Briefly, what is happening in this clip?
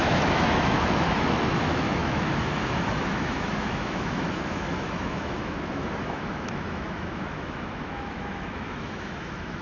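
British Airways Boeing 787 Dreamliner jet engines passing low overhead on approach.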